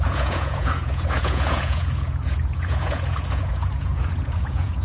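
Water splashing and sloshing as a dog wades through a shallow, muddy stream, over a steady low rumble.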